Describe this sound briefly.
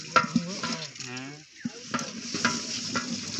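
A wooden stirring stick knocking and scraping in a metal cooking pot of masala over a wood fire.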